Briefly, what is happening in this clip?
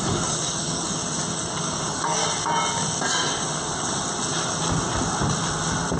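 Chef's knife knocking on a thick end-grain wooden chopping board as a red chilli is sliced thin, a few irregular knocks. Behind it a steady sizzle of salmon frying in a pan.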